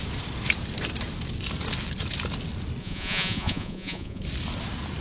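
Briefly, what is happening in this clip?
Rustling and small crackling clicks of a padded jacket and hands handling a freshly caught fish, over a steady low rumble.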